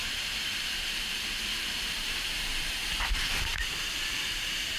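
Waterfall pouring into a rocky plunge pool: a steady hiss of falling water, broken by two short knocks about three and three and a half seconds in.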